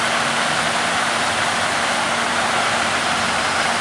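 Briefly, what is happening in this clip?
Steady outdoor background noise: an even hiss with a faint low steady hum, unchanging, with no distinct calls or knocks.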